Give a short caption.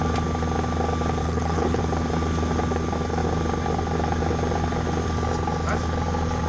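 Cessna 172's piston engine and propeller running steadily at low power on the ground after landing, heard loud inside the cockpit.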